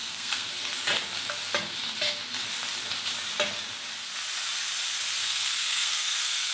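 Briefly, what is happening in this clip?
Bacon sizzling as it fries in a steel cold handle skillet, with now and then a spoon clicking against the pan.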